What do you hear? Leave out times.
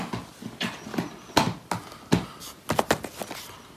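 Plastic Blu-ray and DVD cases being handled.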